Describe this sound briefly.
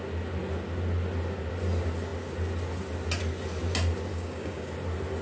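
Steady low hum, like a running kitchen appliance or fan.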